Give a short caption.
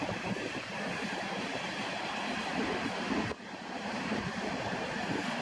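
Long freight train of open gondola wagons rolling past at speed, steel wheels running over the rails in a continuous rumble and clatter.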